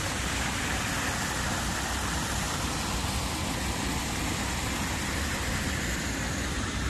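Steady rushing of water pouring over and through a low river dam, an even unbroken noise.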